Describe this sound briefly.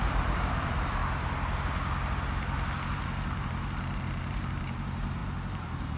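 Massey Ferguson 35 tractor engine running steadily as the tractor pushes snow with its front blade, with a few brief sharp sounds along the way.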